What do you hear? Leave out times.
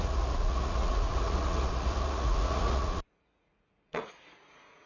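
Cockpit recording of a light aircraft on approach.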